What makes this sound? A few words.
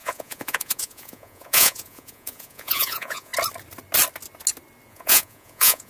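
drill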